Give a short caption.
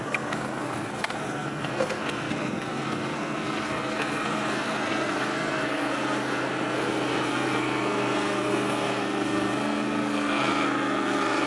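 Motorboat engine running steadily under way.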